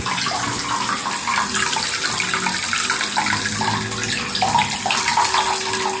Sound effects > Natural elements and explosions
26 sec of water running
liquid, splash, water